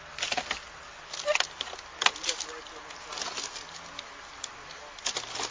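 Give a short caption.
Scattered knocks, clicks and rustles of a jostled body-worn camera and the wearer's gear, over a low steady hum and faint, indistinct voices.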